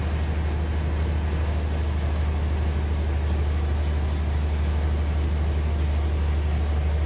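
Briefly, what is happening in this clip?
Large vertical band sawmill running steadily, a loud low hum with a broad hiss over it.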